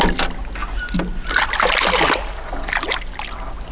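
Hooked peacock bass thrashing at the surface beside the boat, splashing water in three bursts as it is brought alongside to be landed.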